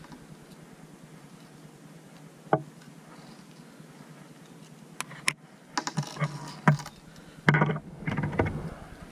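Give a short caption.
Small clicks and handling rustle of fingers twisting stainless steel leader wire against a treble hook in a haywire twist.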